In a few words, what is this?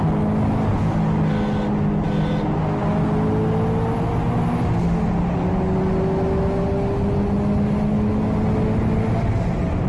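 car engine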